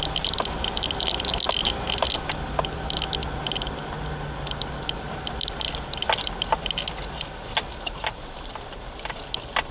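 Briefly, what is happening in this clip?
Off-road vehicle driving over a gravel track, heard from inside the cab: a steady low engine drone under constant rattling and clicking as the cabin and loose items shake over the bumps.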